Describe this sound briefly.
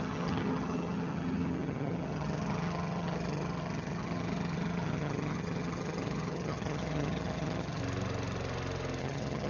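Gasoline push lawn mower engine running steadily while cutting grass, its note dipping and picking up a little as it works through the lawn.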